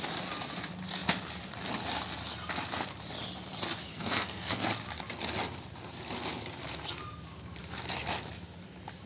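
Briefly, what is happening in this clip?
Plastic packaging crinkling and rustling on and off as hands open a polythene courier bag and handle a clear plastic-wrapped parcel.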